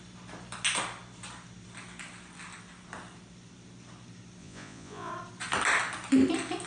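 Ping pong ball tapping and clattering on a tile floor as Maine Coon kittens bat it about, with a cluster of louder knocks near the end.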